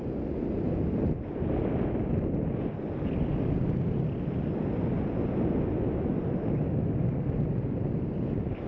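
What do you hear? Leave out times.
Airflow buffeting the microphone of a paraglider's camera in flight: loud, steady wind rumble.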